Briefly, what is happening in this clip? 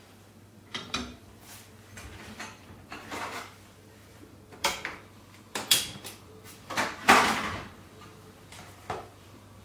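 Kitchen utensils, bowls and pans being handled and set down on a counter and stove.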